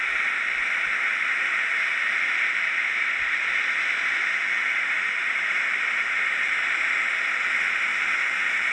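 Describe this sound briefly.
Steady underwater hiss heard through a GoPro's waterproof housing, mounted on a scallop dredge being towed along the seabed. A few faint low knocks come through now and then.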